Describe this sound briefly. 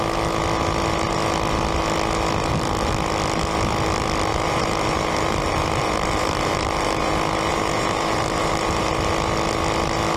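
A winged champ kart's engine running at racing speed, heard from on board. Its pitch holds steady and the level is constant and loud.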